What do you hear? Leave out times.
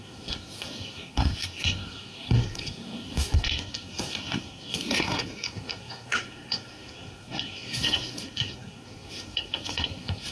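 Handling sounds of homemade forge-burner parts on a desk: scattered clicks, taps and knocks of steel pipe fittings and a copper gas pipe being picked up and fitted together.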